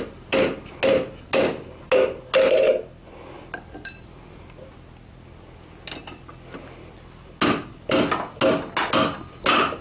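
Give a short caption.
Blacksmith's hand hammer striking a hot punch and a red-hot iron bar on the anvil while punching holes.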